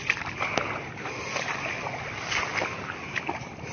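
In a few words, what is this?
footsteps in vegetation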